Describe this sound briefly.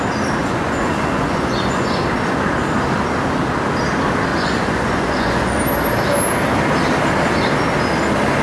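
City street ambience: a steady wash of traffic noise with small birds chirping now and then.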